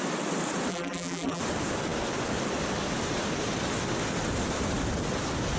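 Class III river rapid rushing and churning around an inflatable raft as it runs through the waves, with water splashing against the boat. A low rumble joins about half a second in and grows stronger near the end.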